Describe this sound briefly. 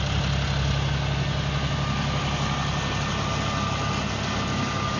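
John Deere 5045 D tractor's three-cylinder diesel engine running steadily under load as it pulls a rotavator through flooded paddy mud.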